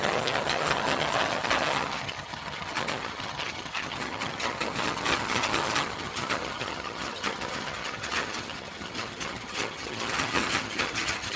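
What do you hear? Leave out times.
Rapid, rattling beat of a small farm tractor's diesel engine, mixed with narrow-gauge coal wagons rolling along the track.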